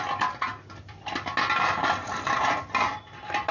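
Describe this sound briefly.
Metal leash chain on a German Shepherd puppy clinking and scraping on concrete as the puppy moves about, in irregular clusters of sharp clinks.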